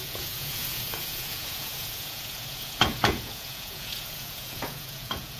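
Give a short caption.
Chicken karahi (chicken pieces and onions in oil) sizzling in a metal pan while a wooden spatula stirs it, with light scrapes and clicks of the spatula on the pan.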